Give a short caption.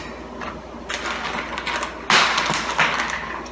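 A few sharp clicks and clatters of small hard objects being handled, with rustling between them.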